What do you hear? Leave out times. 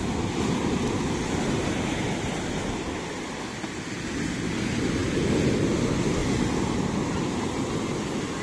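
Heavy sea surf breaking on a shingle beach.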